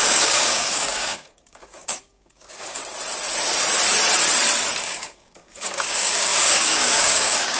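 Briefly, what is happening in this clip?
Domestic punch-card knitting machine carriage pushed back and forth across the metal needle bed, knitting row after row.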